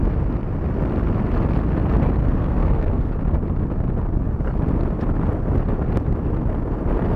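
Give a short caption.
Wind buffeting the microphone through an open car window while driving, with road and engine noise underneath. The noise is loud and steady and heaviest in the low end.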